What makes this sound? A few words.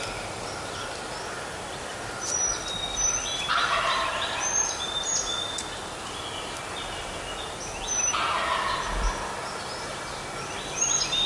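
turkey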